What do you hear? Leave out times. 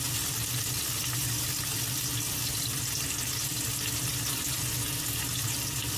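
Slices of pork belly (samgyeopsal) sizzling in oil in a frying pan.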